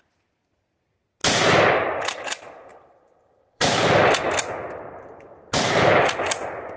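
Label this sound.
shotgun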